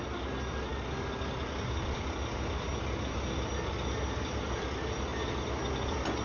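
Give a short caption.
Heavy construction machine engine running steadily with a low rumble, the sound of a backhoe loader digging a trench.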